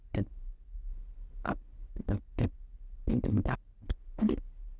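Light, irregular clicks of metal pliers and wire against the ring as the wrap wire is pushed around the ring shank, about nine small ticks, some in quick pairs.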